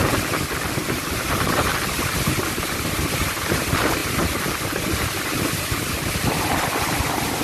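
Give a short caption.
Wind buffeting the microphone in gusts over a steady rush of water.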